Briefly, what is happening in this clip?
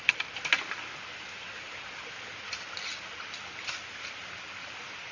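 Stream water running steadily, with a series of sharp knocks and clicks from a machete chopping and trimming a bamboo pole.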